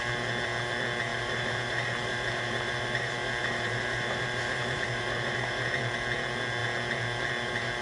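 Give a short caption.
KitchenAid Classic tilt-head stand mixer switching on and running steadily, its paddle beating thick cream-cheese cheesecake batter: a motor-and-gear whine over a low hum.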